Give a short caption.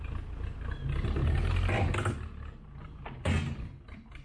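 Case 580C backhoe running, its engine a steady low rumble with a rapid clatter.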